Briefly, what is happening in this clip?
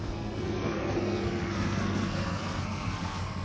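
Modified turbocharged Suzuki Hayabusa engine idling steadily.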